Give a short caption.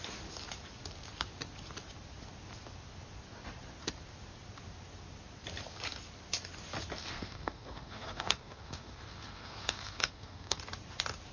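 Clear plastic binder sleeves crinkling and rustling as photocards are slid into their pockets, with small clicks and taps from the cards and pages.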